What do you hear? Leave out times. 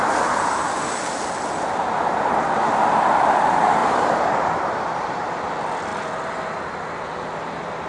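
Airbus A320-232's IAE V2500 turbofan engines running as the jet taxis and lines up, the noise rising and falling.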